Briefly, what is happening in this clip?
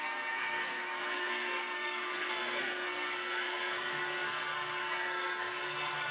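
Corded rotary polisher running steadily at about 1500 to 2000 RPM, its foam composite pad buffing rubbing compound into car paint: an even motor whine with many steady tones.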